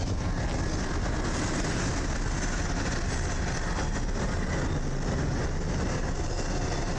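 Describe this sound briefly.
Freight cars of a CSX mixed freight train, open-top hoppers and gondolas, rolling past close by: steel wheels running on the rails, loud and steady.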